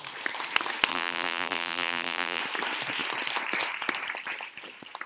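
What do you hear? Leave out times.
Audience applauding.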